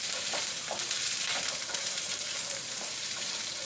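Peeled garlic cloves sizzling in hot oil in a nonstick pan while being stirred with a wooden spatula: a steady hiss with scattered light clicks.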